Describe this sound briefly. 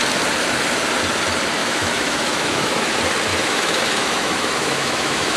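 Breaking surf, a steady loud wash of rushing water.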